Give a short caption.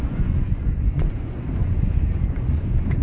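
Wind rumbling loudly on a GoPro's microphone while mountain biking down a trail, with a few scattered sharp clicks and rattles.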